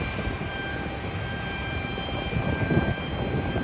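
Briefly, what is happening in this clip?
Jet aircraft engines at an airport: a steady high whine over a broad rumble, with irregular gusty surges in the low end.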